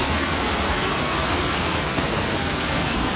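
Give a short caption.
Muddy floodwater rushing across a road in a steady, unbroken wash of water noise.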